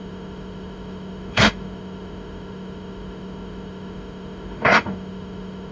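Two short sharp clicks or taps, about three seconds apart, the second followed by a smaller one, over a faint steady electrical hum.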